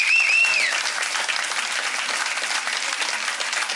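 Audience applauding steadily after the violin and accordion stop. In the first second a piercing whistle warbles up and down over the clapping.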